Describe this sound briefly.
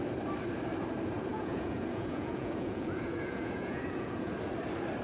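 Metro train running through the station.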